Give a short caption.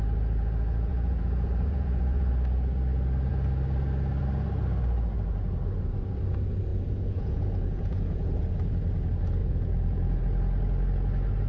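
Off-road 4x4's engine running and tyres rumbling along a dirt road, heard from inside the cab.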